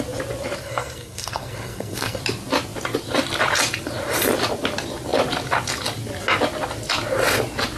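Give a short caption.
A person eating thin rice noodles from pork noodle soup up close: slurping the noodles and chewing, with many irregular wet smacks and clicks, some louder than others.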